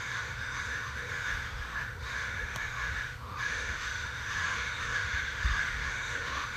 Soundscapes > Nature
Murder of crows 09/10/2024
Murder of crows
fall, birds, birdsong, bird, field-recording, rural, nature